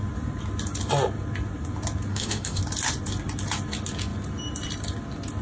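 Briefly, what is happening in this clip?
Plastic M&M's candy bag crinkling and crackling in a small child's hands as he bites and pulls at it, trying to open it; irregular sharp crackles throughout.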